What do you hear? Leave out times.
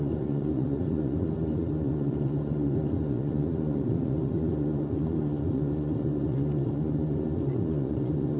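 Steady in-flight cabin noise of a Southwest Airlines Boeing 737-700, heard from a window seat over the wing: the drone of its CFM56-7B turbofan engines and rushing air, a constant low hum with a few steady tones running through it.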